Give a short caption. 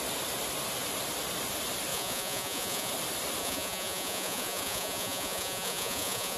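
Waterfall and river water rushing steadily over rock ledges into a pool, an even, unbroken roar of falling water.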